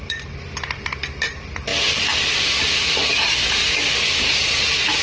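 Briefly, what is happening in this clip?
A metal spoon and spatula clink and scrape against the pot while ginger-garlic paste is added to browned onions.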